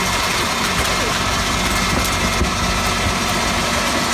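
Rear-loader garbage truck's engine running steadily while the hydraulic packer blade cycles through the hopper compacting rubbish, with scattered metallic clanks and one sharp knock a little past halfway.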